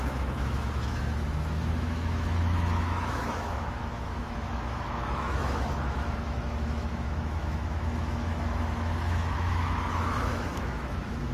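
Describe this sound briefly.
Road traffic passing close by on a city street.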